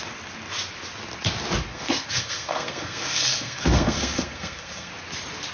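A few light knocks, then one loud, heavy thump about four seconds in, with a brief hiss just before it: furniture or cabinetry being handled.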